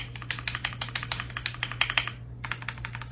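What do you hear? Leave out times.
Typing on a foamless CIY GAS67 mechanical keyboard with a carbon-fibre plate, stock MMD Nipple linear switches and doubleshot ABS Cherry-profile keycaps: quick, continuous keystroke clacks.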